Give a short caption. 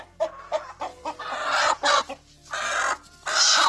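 Chicken clucking and squawking in quick, irregular calls while held upside down by its legs.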